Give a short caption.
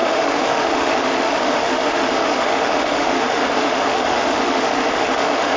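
Domestic sewing machine running steadily at speed, stitching a small, dense free-motion meander through a quilted placemat.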